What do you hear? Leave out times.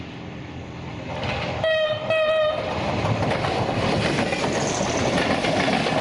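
Approaching diesel multiple unit passenger train sounding its horn.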